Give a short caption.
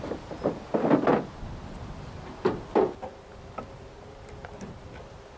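Firewood logs being lifted and set down on a pickup's tailgate, knocking against each other.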